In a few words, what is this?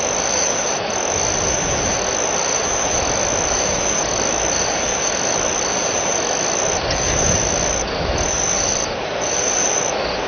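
insect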